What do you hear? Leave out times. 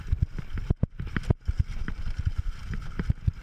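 Mountain bike riding fast over a leaf-covered, rocky dirt trail: wind rumbling on the camera microphone, with the bike knocking and rattling over roots and rocks.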